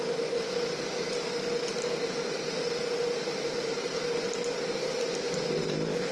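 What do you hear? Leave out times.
A steady machine hum in a workshop, with a few light metal clicks as a hex key is worked on the fly cutter's tool bit.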